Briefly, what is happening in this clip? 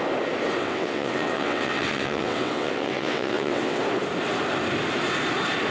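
Boeing 737-800 jet airliner's CFM56-7B turbofan engines spooling up to takeoff power and running at full thrust through the takeoff roll.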